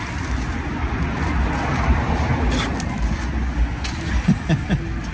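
Street traffic noise, a steady low rumble, with a vehicle passing about halfway through.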